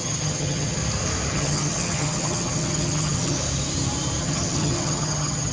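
Steady high-pitched drone of insects, with a low engine hum from a vehicle running underneath it.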